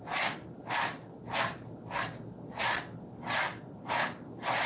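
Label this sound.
dog brushing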